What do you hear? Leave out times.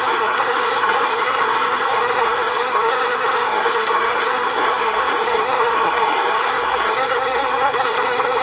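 Compact router on an MPCNC Primo CNC machine running steadily with a 1/8-inch single-flute end mill cutting slowly through plywood: a steady, even whine.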